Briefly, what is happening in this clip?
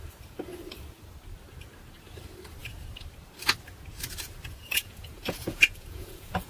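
Whittling knife slicing shavings from a butternut carving.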